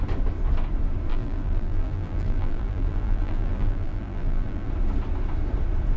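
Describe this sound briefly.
UTTZ-6241.01 (MAZ-203T) trolleybus driving along, heard from the driver's cab: a steady deep rumble of running gear and tyres.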